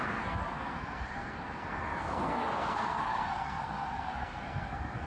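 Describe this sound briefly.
Cars passing one after another at speed on a multi-lane highway.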